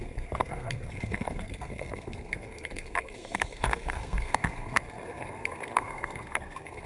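Underwater sound picked up by a camera in its housing: a low rumble of water moving against it, with scattered sharp clicks and knocks throughout.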